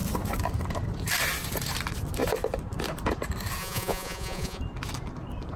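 Clicks, knocks and rustles from handling a post-mounted backyard bird feeder and a clear plastic container, with the feeder lid being lifted. The loudest sounds are a brief rustle a little over half a second in and two sharp knocks about halfway through.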